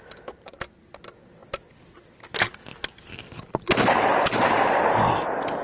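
A few small clicks as shells go into a Hatfield over-and-under 12-gauge shotgun and the action is closed. About four seconds in the shotgun fires twice, about half a second apart, and a long echo fades over about two seconds.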